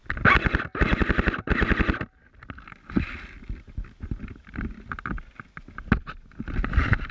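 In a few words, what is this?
fabric rubbing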